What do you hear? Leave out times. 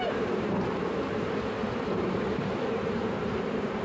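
Honeybees buzzing steadily around an opened hive.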